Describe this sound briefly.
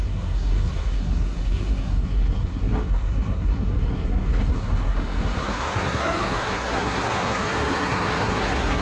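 A vehicle driving along a forest road, heard from inside, with a steady deep rumble from the engine and tyres.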